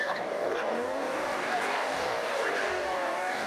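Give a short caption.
Car engines revving and tyres squealing as cars race and drift, over several short clips in a row.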